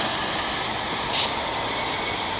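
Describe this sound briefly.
Toyota Aurion 3.5-litre V6 engine (2GR-FE) idling steadily.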